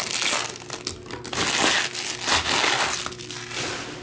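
Foil trading-card pack wrapper crinkling as it is handled and pulled open, in irregular bursts that die down near the end.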